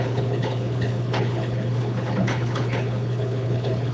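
Aquarium gravel siphon working the substrate: gravel and sand clicking irregularly, a few ticks a second, as the hose tip stirs and draws it up. A steady low hum lies underneath.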